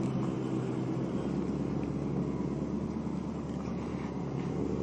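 Land Rover Defender V8's engine running steadily at low revs as the vehicle crawls over rocks.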